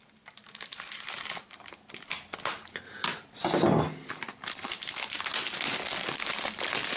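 A knife cutting the shrink-wrap on a CD jewel case makes scattered clicks and scrapes. From about halfway in, the clear plastic film crackles and crinkles continuously as it is torn off and crumpled by hand.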